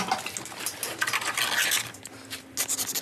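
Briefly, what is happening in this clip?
Hand file rasping against a small toy car in short, irregular scraping strokes with brief pauses between them.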